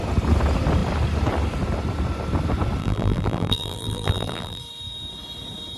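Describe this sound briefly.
Hero motorcycle riding through traffic: engine and road noise with wind rushing over the microphone.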